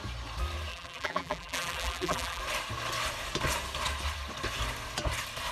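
Pork pieces sizzling in a stainless steel pot as a wooden spatula stirs them, with irregular clicks and knocks of the spatula against the pot. The sizzling cuts off near the end.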